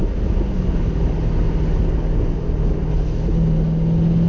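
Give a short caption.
Mercedes SLK 55 AMG's V8 engine driving along a country road, its note climbing steadily in pitch several times and dropping back, as with accelerating and lifting off or changing gear. A steady road and tyre rumble lies under it, heard from inside the cabin.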